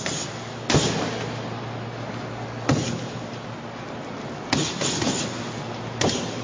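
Boxing gloves punching a freestanding heavy bag: irregular thuds, single punches and a quick three-punch combination about two-thirds through, over a steady low hum.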